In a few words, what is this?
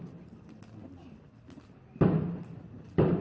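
percussion strike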